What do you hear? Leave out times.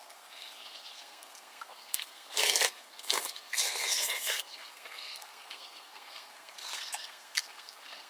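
Close-miked eating sounds of kimchi stew and rice: many small wet clicks of chewing and lip smacking, with several louder, short, noisy bursts spread through.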